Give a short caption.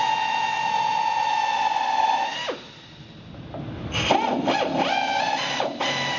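Pneumatic air drill whining at a steady high pitch as it drills out the heads of the rivets holding an aircraft wing skin, with a bit one size smaller than the rivet head.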